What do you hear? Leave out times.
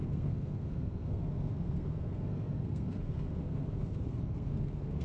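Steady low rumble inside the cabin of an Airbus A330-343 airliner taxiing, its engines running at low power, with a few faint ticks.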